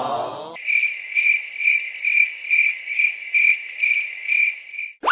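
Cricket chirping: a steady high trill that pulses about twice a second, starting about a second in. Near the end comes a quick rising glide.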